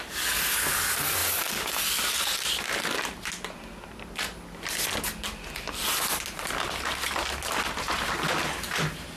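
Clear plastic transfer sheet crinkling and rustling as it is handled against the sticky glue side of a ski climbing skin. A long loud rustle starts about half a second in, followed by many short crackles.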